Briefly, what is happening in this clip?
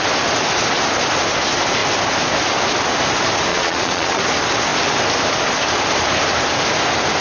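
Heavy downpour.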